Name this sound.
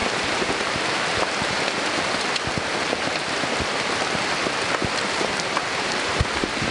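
knife chopping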